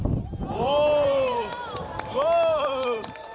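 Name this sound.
sonic boom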